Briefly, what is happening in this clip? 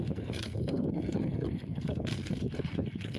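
Steady low rumble of wind and boat noise aboard a small outrigger boat on open sea, with wind buffeting the microphone.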